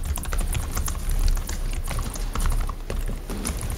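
Irregular clicking of typing on a computer keyboard, picked up by a courtroom microphone over a steady low hum.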